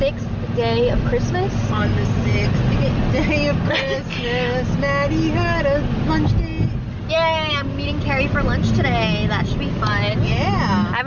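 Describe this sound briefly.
A woman's voice inside a moving Hyundai car, over a steady low hum of road and engine noise in the cabin.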